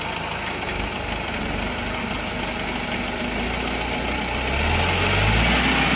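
Rice combine harvester's engine running steadily as the grain-laden machine crawls through deep mud, getting louder about four and a half seconds in.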